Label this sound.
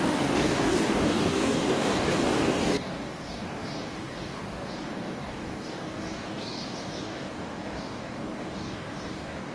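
passenger train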